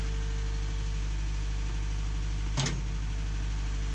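Skid-steer loader's engine idling steadily, with a single short knock about three seconds in.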